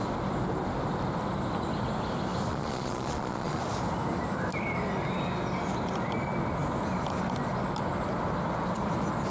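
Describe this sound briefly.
Outdoor pond ambience: a steady background hiss with short, scattered bird chirps now and then.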